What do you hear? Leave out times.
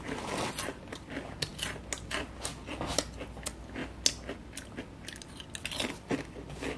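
Chewing and biting of crunchy snacks: irregular small crunches and clicks, with a few sharper bites, picked up close to the mouth.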